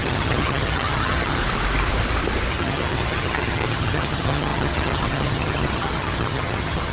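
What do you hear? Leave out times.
Steady outdoor hiss of noise.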